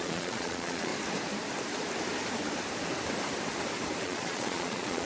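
Shallow stream rushing and splashing over a small rocky drop: a steady rush of water.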